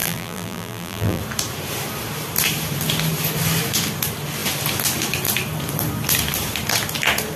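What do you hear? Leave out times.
Hot oil in an aluminium kadai sizzling and crackling.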